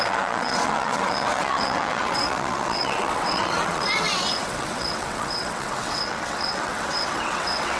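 An insect chirping steadily and evenly, about two high chirps a second.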